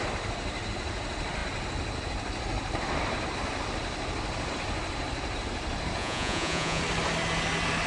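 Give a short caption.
Road traffic passing by.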